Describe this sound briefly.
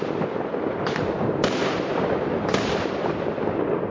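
Aerial fireworks going off one after another.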